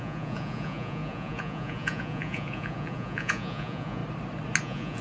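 Steady low electrical or fan hum in a small room, with a few faint, sharp clicks and taps from makeup tools being handled.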